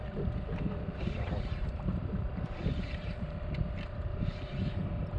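Steady drone of a fishing boat's engine, with wind buffeting the microphone.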